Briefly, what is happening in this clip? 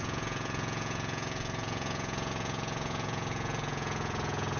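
Outrigger boat's engine running steadily under way, heard from on board, with an even, unchanging drone.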